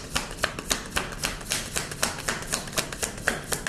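A deck of tarot cards being shuffled by hand, the cards slapping together in a steady rhythm of about four to five sharp clicks a second.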